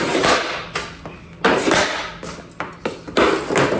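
Hockey stick slapping pucks off plastic floor tiles, shot after shot: a run of sharp cracks, several of them in pairs about half a second apart.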